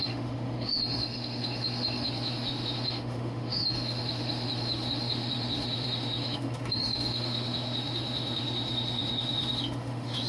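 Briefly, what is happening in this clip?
Drill press cutting a hole in a metal part with a large twist drill.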